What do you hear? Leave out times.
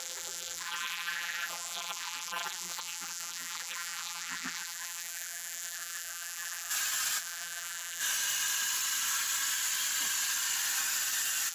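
Garden hose spray nozzle jetting water into a plastic bucket already part full.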